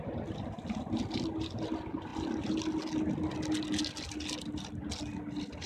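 A steady engine hum over a low rumble, with many short high ticks scattered through it.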